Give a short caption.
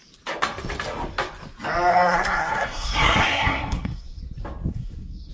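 Sheep bleating loudly.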